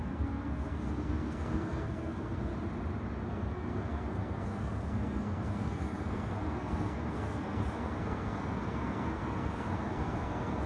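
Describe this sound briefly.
MTR M-Train electric multiple unit pulling out of a station, heard from inside a carriage. A low rumble builds.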